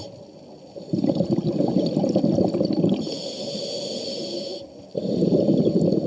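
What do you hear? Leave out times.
Scuba diver breathing through a regulator underwater: a short hiss of each inhalation alternates with a longer rumble of exhaled bubbles, about seven breaths in a slow, even rhythm.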